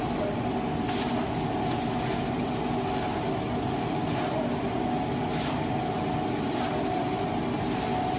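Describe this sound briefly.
A long metal ladle scraping and knocking now and then against a large steel pan as rice is stirred and toasted in butter and oil, over a steady droning hum.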